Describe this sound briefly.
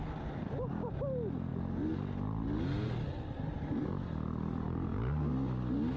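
Enduro dirt bike engine heard from the rider's seat, running continuously with its pitch rising and falling as the throttle opens and closes over the trail.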